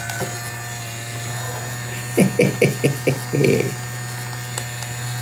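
Small fast-spinning battery DC motor of a Kidz Robotix motorised robot head kit running with a steady hum, driving the plastic gears and cams that move the eyes and jaw. About two seconds in comes a quick run of five or six plastic knocks and a short rattle.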